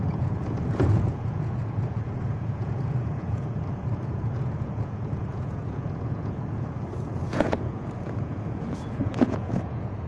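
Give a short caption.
Steady low rumble of road and engine noise inside a moving vehicle, with scattered sharp clicks and rattles.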